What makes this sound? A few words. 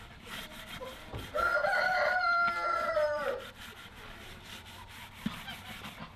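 rooster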